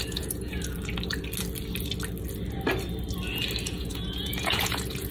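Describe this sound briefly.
Bare hands rubbing butter into raw chicken breasts.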